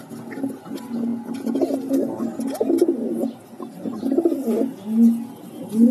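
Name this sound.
pigeon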